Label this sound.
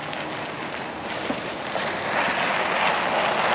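pickup truck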